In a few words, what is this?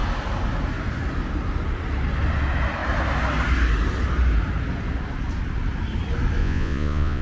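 traffic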